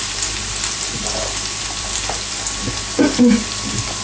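Spring onions sizzling gently in olive oil in a nonstick frying pan, a steady soft hiss with small crackles, while a wooden spoon stirs and scrapes them; a short louder knock about three seconds in.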